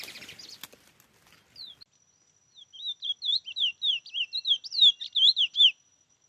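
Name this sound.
songbird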